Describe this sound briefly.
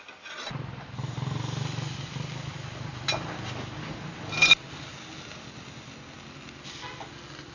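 Lamb burger patties sizzling on a wire grill over hot charcoal, with light clicks of patties and a metal spatula against the grill wires.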